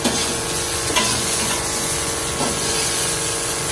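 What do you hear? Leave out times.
Chopped onions sizzling in oil in a stainless steel kadai.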